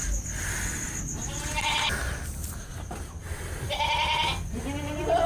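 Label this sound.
livestock animal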